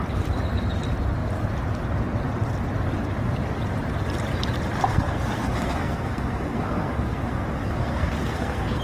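Large oil tanker passing close by: a steady low rumble with an even hiss that does not change. Faint high chirps sound near the start and again near the end, and there is a single soft tick about four and a half seconds in.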